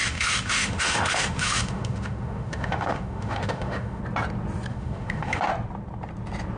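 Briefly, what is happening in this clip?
Plastic toy knife sawing through toy fruit halves held together by hook-and-loop patches.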